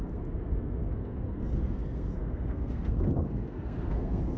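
Wind buffeting an action camera's microphone: a steady low rumble, with a few faint ticks.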